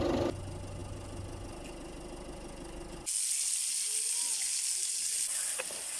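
Food sizzling in hot oil in a frying pan on a portable gas stove. The hiss starts suddenly about three seconds in. Before it there is a short steady hum, then quieter noise.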